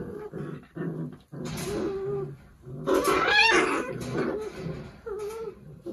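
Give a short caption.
Young Doberman puppies, 41 days old, whining and crying, several wavering cries overlapping.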